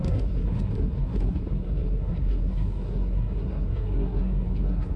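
Steady low rumble of a Peterbilt semi truck's diesel engine and road noise inside the cab while driving on a snow- and ice-covered street, with scattered light clicks and rattles.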